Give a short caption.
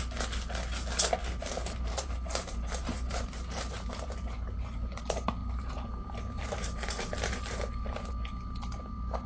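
Jindo dog eating dry kibble from a stainless-steel bowl: steady crunching and chewing, with kibble clicking against the metal bowl.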